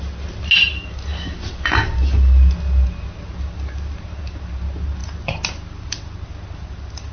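A handful of sharp clicks and knocks from an oil bottle being handled and opened over a nonstick frying pan, the loudest about half a second in, with a brief low rumble about two and a half seconds in.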